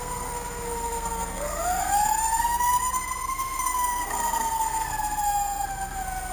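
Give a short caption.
Fire engine siren winding up.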